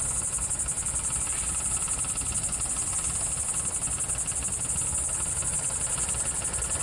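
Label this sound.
diesel locomotive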